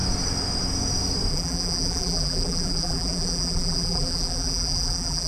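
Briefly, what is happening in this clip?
Japanese bell crickets (suzumushi) singing steadily in chorus, over a faint low rumble.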